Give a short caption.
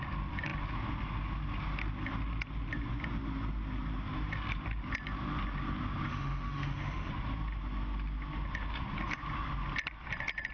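Wind and airflow rushing over the microphone of a camera mounted on a hang glider in flight: a loud, steady rush with a heavy low rumble, in strong, gusty wind.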